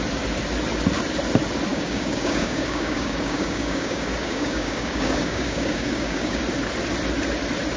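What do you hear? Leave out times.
Shallow mountain stream running steadily over rocks, with now and then a small splash as hands rinse roots and greens in the water.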